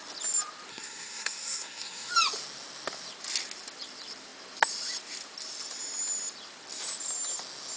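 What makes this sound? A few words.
puppy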